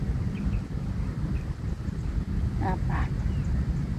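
Wind rumbling on the microphone, with a few faint high chirps about half a second in and a short vocal sound about three seconds in.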